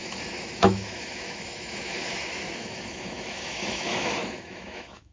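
Fuse tip coated with dried igniter primer mix in PVA glue burning with a steady hiss as it throws sparks, with one sharp pop about half a second in; the hiss dies away near the end.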